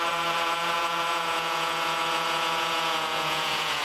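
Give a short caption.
Motor-driven ducted propellers of a remote-control blimp whining close up over a steady rush of air.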